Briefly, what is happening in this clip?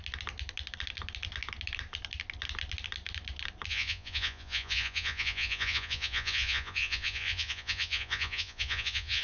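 Steady, fast typing on a Tech Bear TB8 TKL mechanical keyboard: HMX Swift switches under Linworks ABS keycaps, in an aluminium-plate, tadpole-gasket-mounted case with a 1.6 mm non-flex PCB and no case foam. A dense, even stream of key strokes.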